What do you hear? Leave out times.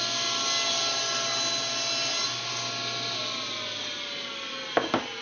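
Table saw cutting a plywood panel.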